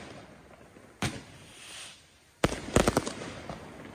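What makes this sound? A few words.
fireworks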